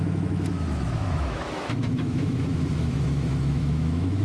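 Twin-turbo LS V8 of a sand buggy running, heard from the open cab. Its note drops about a second in, two sharp clicks come near two seconds, and it then pulls steadily, climbing slowly.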